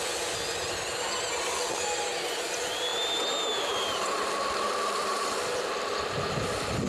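Radio-controlled construction models running: a steady motor hum with a high whine that rises and falls about halfway through, and a short low thump near the end.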